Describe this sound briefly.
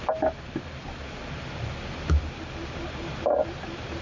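Hand tool chopping into wood: a few scattered knocks.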